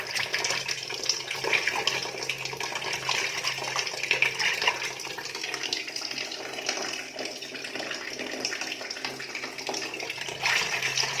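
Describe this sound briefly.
Water splashing and trickling steadily as goldfish are handled in water, with a faint steady low hum underneath.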